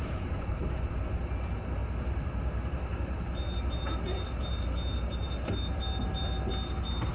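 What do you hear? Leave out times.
Steady low rumble of a double-decker bus in motion, heard from inside on the upper deck.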